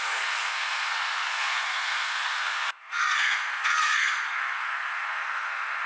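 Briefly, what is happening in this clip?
Steady background hiss.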